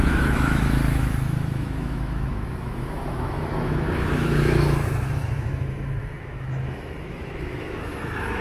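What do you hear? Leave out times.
Street traffic with motor scooters passing close by one after another, each engine swelling and fading away.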